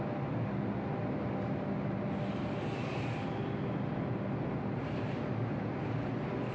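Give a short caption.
Steady, loud drone of a ship's enclosed car deck.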